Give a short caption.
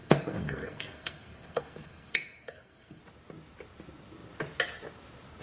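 Flat-blade screwdriver prying up the crimped tabs of a Bosch Motronic engine computer's steel cover.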